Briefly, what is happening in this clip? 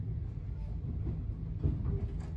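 Passenger train rolling through a station with a heavy, steady rumble and scattered wheel clacks over rail joints.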